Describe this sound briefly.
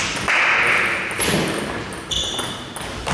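Table tennis rallies: the ball clicking off the bats and bouncing on the table in quick strokes.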